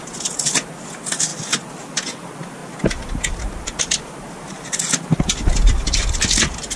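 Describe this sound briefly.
Sheet-metal and plastic parts of an LED TV being handled and pried apart: scattered clicks and light metallic rattles.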